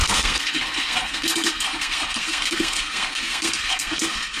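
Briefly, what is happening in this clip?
Corn kernels popping and rattling in a hot pan.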